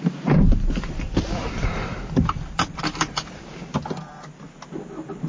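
A car door shuts with a heavy thud about half a second in, followed by a run of sharp clicks and rattles inside the cabin. A steady low hum sets in near the end.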